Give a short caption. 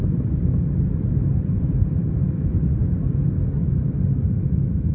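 Cabin noise of a Boeing 737-600 on its takeoff run: the CFM56-7B turbofans at takeoff power with a loud, steady, deep rumble from the wheels on the runway.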